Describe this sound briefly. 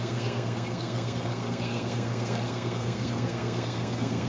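Steady low mechanical hum with an even rushing hiss over it, unchanging throughout, with faint brief high chirps scattered through.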